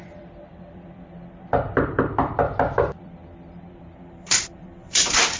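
Rapid knocking on a door, about seven quick knocks in a second and a half. A few short, sharp hissing noises follow near the end.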